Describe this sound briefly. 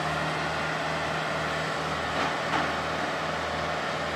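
Diesel engines of Atlas excavators running steadily, a constant low drone. A few faint knocks.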